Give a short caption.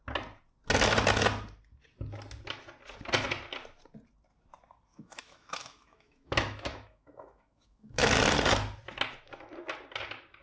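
A deck of tarot cards shuffled by hand.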